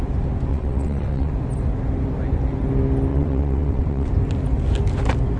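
Steady low outdoor rumble with a motor's hum that comes in about two seconds in and holds steady to near the end. A few faint clicks sound just before the end.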